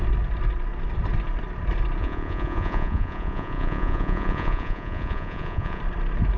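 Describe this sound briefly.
Dirt bike engine running while riding a rough singletrack trail, the throttle rising and falling a little, with knocks and rattles from the bike over the bumps.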